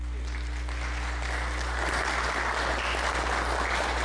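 Audience applauding, building up over the first two seconds and then holding until it starts to die away at the very end.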